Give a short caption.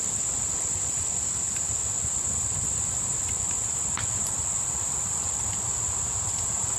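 Insects, such as crickets, trilling steadily at a high pitch, with a few sharp clicks of a knife and fork against a plate.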